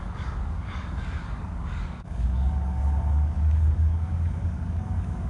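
Several harsh, cawing bird calls in quick succession that stop at a cut about two seconds in, followed by a steady low outdoor rumble with a faint distant hum.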